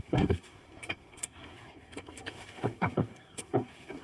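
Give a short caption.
Irregular clicks and knocks of hard plastic as RO water-purifier filter cartridges and their fittings are handled and pulled out by hand.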